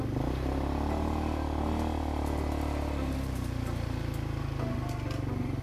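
ATV engine running while riding, its note rising and falling with the throttle.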